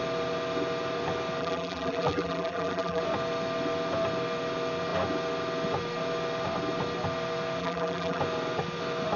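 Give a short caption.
Homemade 3D printer's stepper motors whining steadily as the print head lays down PLA.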